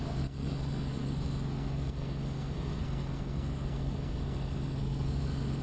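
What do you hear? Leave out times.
Robinson R44 helicopter in cruise flight, heard from inside the cabin: the steady drone of its six-cylinder Lycoming piston engine and rotors, with a strong low hum.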